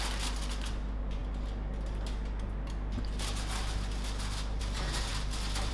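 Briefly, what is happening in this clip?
Aluminium foil crackling and rustling with small clicks as a foil-covered baking dish is handled and slid into the oven.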